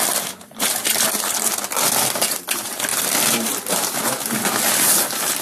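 Plastic courier mailer bag crinkling and rustling as hands handle it and pull it open, loudest about two seconds in.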